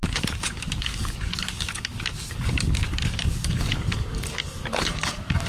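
Handling noise from a phone carried on a walk: irregular clicking and rubbing over a low rumble of wind and movement on the microphone. A faint rising whine starts near the end.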